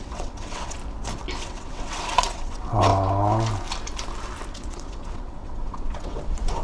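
Rubber-gloved hands rubbing thick chili seasoning paste onto bunches of scallions in a plastic bowl: wet squishing and scattered crackling rustles of the stalks. About two and a half seconds in, a short low hum from a person's voice.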